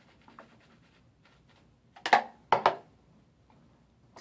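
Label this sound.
straight razor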